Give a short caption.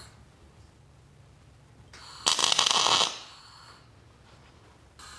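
MIG welder arcing while welding steel gussets.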